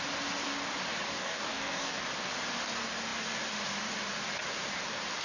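Cars driving past: a steady rush of road noise, with a low hum that slowly falls in pitch and a couple of faint clicks.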